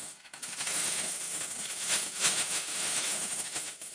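Hungarian 200-forint coins pouring out of a tipped-up coin bank onto a paper-covered table, a dense run of clinking as they spill and pile up, with a brief lull about half a second in.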